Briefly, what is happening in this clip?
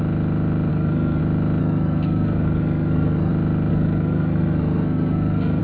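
An engine idling steadily.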